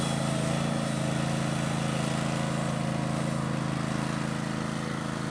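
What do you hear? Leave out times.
Engine of a Toro Sand Pro bunker rake running steadily while it drags its rake through the sand.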